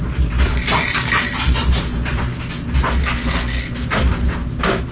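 Handling noise from a camera being moved about by hand: low rumble and rubbing, with panting breaths and one sharp knock about four and a half seconds in.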